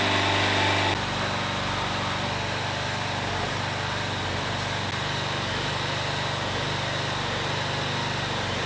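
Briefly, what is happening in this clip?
A few sharp clicks over a quiet background.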